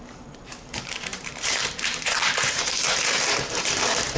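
Foil wrapper of a 2015-16 Upper Deck O-Pee-Chee Platinum hockey card pack being torn open and crinkled by hand, a crackly rustling that starts about a second in and stops just before the end.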